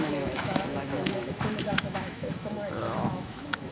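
Indistinct voices talking in the background, with a few sharp, irregular knocks from a cantering horse's hooves.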